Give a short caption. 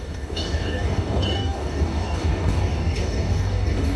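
Freight train at a grade crossing.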